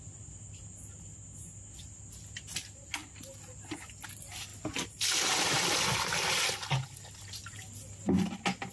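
Indian cobra hissing once from its hole about halfway through: a single rushing hiss about a second and a half long. A soft thump follows near the end.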